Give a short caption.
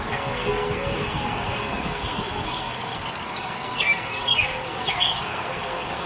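Outdoor ambience of small songbirds chirping.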